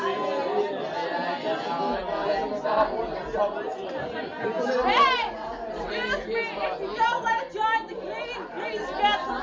but how to get rid of a drunken crowd?
Region Hovedstaden, Danmark